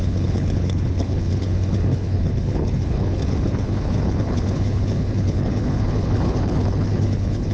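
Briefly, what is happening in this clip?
Motorcycle engine running under way, heard from a mount on the bike together with wind rushing over the microphone.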